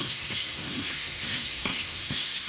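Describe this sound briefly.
Sliced chicken breast and Chinese sausage sizzling in hot oil in a stainless-steel wok, with a wooden spatula scraping and knocking against the pan as it is stirred.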